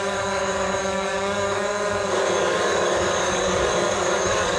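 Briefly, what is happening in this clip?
DJI Mavic Pro quadcopter hovering on its original propellers: a steady buzzing hum of several stacked tones.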